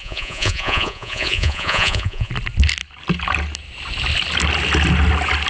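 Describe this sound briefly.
Whitewater rushing and splashing around a kayak heard close to the water, with many sudden splashes and knocks as waves and paddle strokes hit the boat and the low-mounted camera.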